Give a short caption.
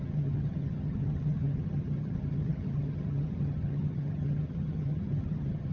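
Air conditioner running: a steady, unchanging low rumble of noise.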